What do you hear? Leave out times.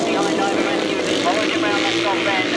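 Several racing sidecar outfits' engines running hard together, their overlapping notes rising and falling as the riders work the throttles through a bend.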